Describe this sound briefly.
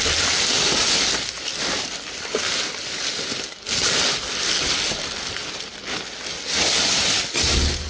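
Plastic bin bags rustling and crinkling as they are pulled about and rummaged through in a large metal waste bin.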